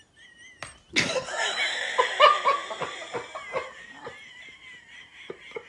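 A person laughing: a sudden loud burst of laughter about a second in, breaking into short gasping giggles that fade away.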